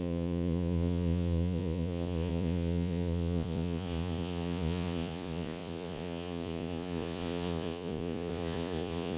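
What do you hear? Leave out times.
A car ferry's engines drone with several steady low tones, under wind and water noise on the open deck.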